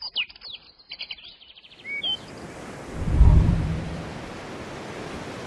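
Small birds chirping rapidly for about two seconds. Then a steady hiss of sea surf, with a low rumble that swells and fades about halfway through.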